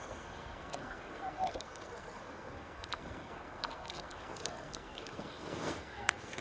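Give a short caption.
Creek water lapping and splashing around a paddled kayak.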